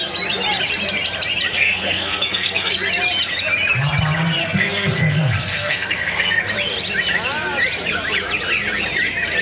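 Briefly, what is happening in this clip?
Dense chorus of many caged songbirds, white-rumped shamas (murai batu) among them, singing and chirping over each other without a break.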